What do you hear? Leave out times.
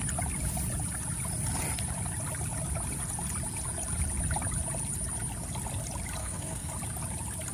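A small stream trickling over rocks, with crickets trilling in a steady high pitch.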